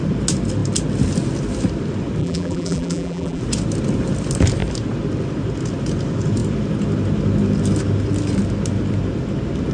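Box cutter slicing and scraping the clear plastic wrap around a stack of CD cases: scattered small clicks and crinkles, with one sharp click about four seconds in, over a steady low rumble.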